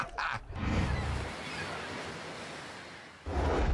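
Sea water sloshing and surging: two short splashy bursts at the start, a wash that slowly fades, and a fresh louder surge near the end.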